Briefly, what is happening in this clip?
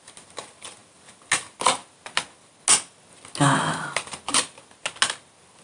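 Tarot cards being handled on a table: scattered light clicks and taps, with a few short sliding rustles, all quiet.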